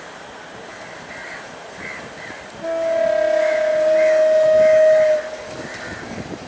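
Horn of a Sri Lanka Railways diesel multiple unit (power set) sounding one long steady blast of about two and a half seconds, about two and a half seconds in, over the running noise of the approaching train.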